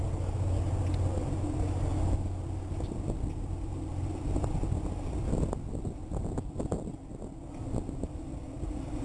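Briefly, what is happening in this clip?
Wind buffeting the microphone on the open deck of a moving ferry: a loud, rough rushing over a low steady hum.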